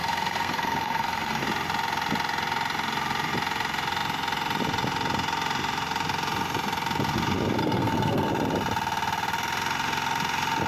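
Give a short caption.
Mini excavator's engine running steadily while the digging arm works, with a steady whine over the engine hum.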